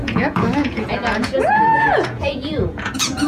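A single high-pitched squeal from a voice about one and a half seconds in, lasting about half a second, rising and falling at the ends, over faint room chatter and small clicks.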